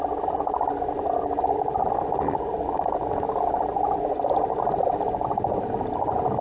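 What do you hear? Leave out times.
Water moving and bubbling in a seawater aquarium tank, heard underwater through the camera's housing: a steady, muffled rush with constant fine crackling.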